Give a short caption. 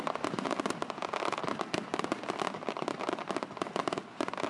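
A dense barrage of aerial fireworks: many small star-shell bursts going off in quick succession, a continuous fast popping and crackling with no let-up.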